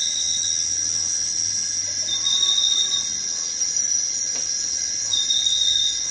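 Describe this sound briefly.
Forest insects: a steady high-pitched drone.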